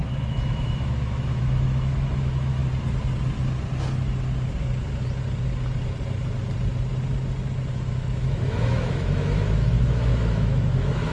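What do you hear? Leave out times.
A 4x4 SUV's engine running at low revs as it crawls over rutted dirt.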